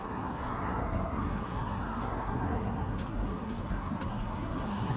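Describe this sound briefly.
City street traffic: cars driving past one after another.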